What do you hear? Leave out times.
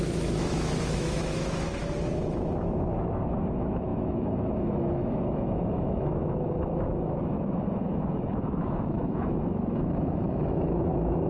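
Race car engine running at speed, a loud continuous rumble with revs that rise and fall.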